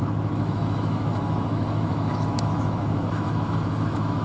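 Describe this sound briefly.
Vehicle engine running steadily, a low even drone heard from inside the car's cabin.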